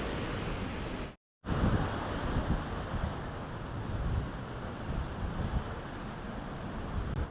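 Wind buffeting the microphone over a steady rush of sea water, from a cruise ship under way. The sound drops out to silence twice, briefly: about a second in and again near the end.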